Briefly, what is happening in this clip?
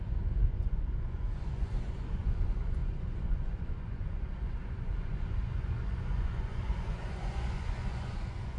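Car driving along a highway, heard from inside the cabin: a steady low rumble of engine and tyres on the road.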